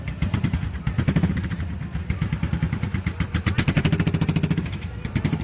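Motorcycle engine running with a rapid, pulsing exhaust beat, the revs swelling about a second in and again around four seconds.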